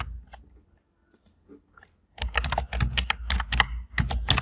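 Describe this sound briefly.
Computer keyboard typing: rapid key clicks in four bursts with short pauses between them.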